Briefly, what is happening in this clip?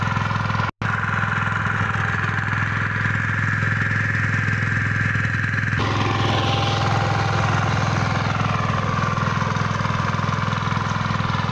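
VST power tiller's single-cylinder diesel engine running steadily under load as it works the soil between sugarcane rows to earth up the cane.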